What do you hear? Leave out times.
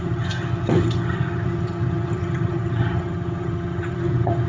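Steady low electrical hum in a small room, with scattered faint clicks and ticks.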